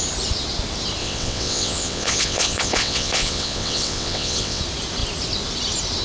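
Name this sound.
spruce twigs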